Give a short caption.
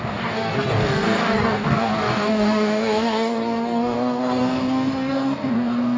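Turbocharged Mitsubishi 4G63 four-cylinder engine of a hillclimb race car at full throttle. Its pitch climbs and drops back with each sequential-gearbox upshift as the car passes.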